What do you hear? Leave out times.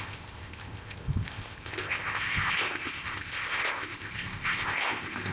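Muddy water splashing and sloshing as hands scoop and grope in a shallow ditch.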